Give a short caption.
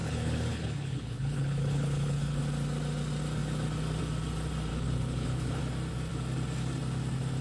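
Engine of a moving vehicle running steadily, heard from inside the vehicle as a low drone.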